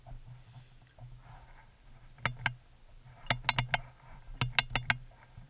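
Hard clicks and knocks of a caver moving over rock in a lava tube: a pair nearly two and a half seconds in, then two quick runs of four, over a low steady rumble.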